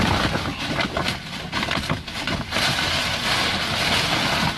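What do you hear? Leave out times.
Rummaging through bags of rubbish by hand: plastic bags rustling and crinkling, with objects knocking and clattering as they are shifted.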